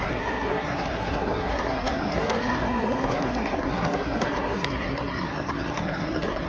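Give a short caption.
Model train rolling along its track in a steady rumble.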